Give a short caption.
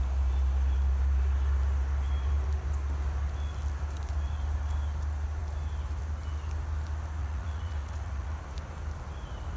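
Outdoor ambience: short high insect chirps scattered irregularly throughout, over a steady low rumble.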